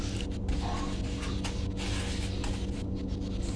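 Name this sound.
food handling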